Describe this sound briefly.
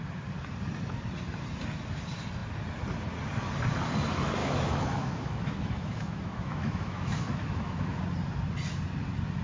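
Steady low rumble of a motor vehicle's engine.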